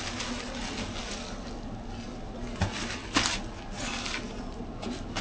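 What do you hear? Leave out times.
Paper towel rustling and crinkling in nitrile-gloved hands as it is wiped across skin, with a few sharp clicks along the way.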